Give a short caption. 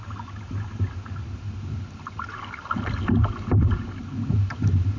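Kayak paddle strokes: the blades dip and splash in calm water, with irregular splashes and drips on each stroke.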